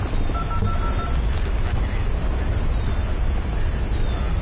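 Insects droning steadily in dry brush, a continuous high-pitched hum. A short, faint steady tone sounds for under a second about half a second in, with a soft click in the middle of it.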